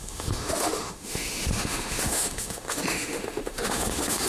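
Cardboard product box being handled, a white inner box slid out of its printed outer box, with soft scraping, rustling and light knocks at irregular intervals.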